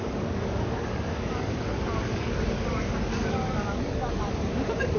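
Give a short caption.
Busy city-street ambience: steady road traffic with cars passing, and passers-by talking in the background.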